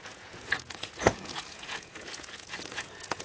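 Irregular light clicks and crinkling rustles from things being handled, with one sharper knock a little over a second in.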